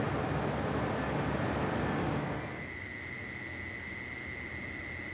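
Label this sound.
crickets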